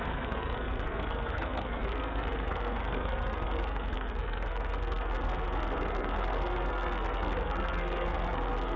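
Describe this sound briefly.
1941 Fordson Model N tractor's 4.4-litre four-cylinder engine, running on TVO (tractor vaporising oil), heard close up and running steadily.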